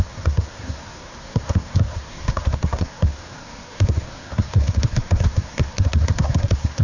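Typing on a computer keyboard: irregular runs of key clicks with short pauses, busier in the second half.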